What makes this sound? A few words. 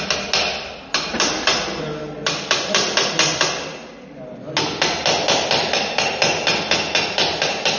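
hammer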